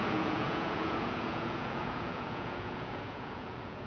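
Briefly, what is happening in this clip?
Santiago Metro rubber-tyred train pulling out of the station, its traction motors whining over a loud rolling noise.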